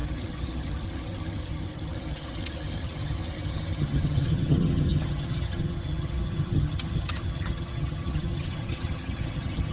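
Wind buffeting the microphone in loud, gusty low rumbles from about three and a half seconds in, over a faint steady hum. A few faint ticks come through now and then.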